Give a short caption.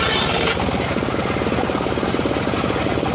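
Homemade engine-driven circular saw bench ripping a wooden plank.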